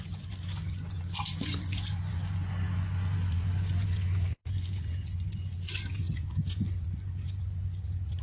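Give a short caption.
Wet mud squelching and sloshing as hands grab live fish flopping in a shallow muddy pool, with a few sharp wet slaps.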